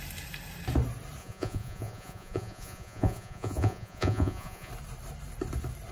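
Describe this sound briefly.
A wooden spatula stirring risotto rice in a stainless steel saucepan over the heat, the rice sizzling, with frequent sharp knocks and scrapes of the spatula against the pan.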